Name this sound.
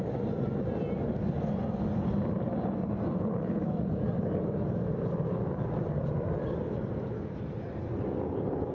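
jet aircraft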